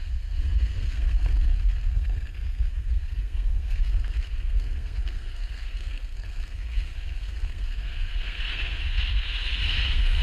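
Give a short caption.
Wind buffeting a GoPro's microphone on a fast run down a snowy slope: a heavy rumble that rises and falls.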